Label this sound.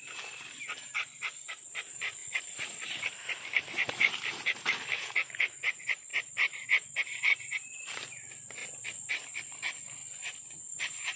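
tapping knife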